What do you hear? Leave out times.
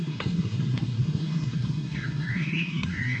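A campfire of dry sticks crackling and popping in sharp, irregular snaps over a steady low rush.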